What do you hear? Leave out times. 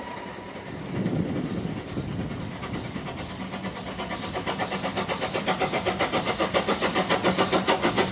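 Narrow-gauge steam locomotives working.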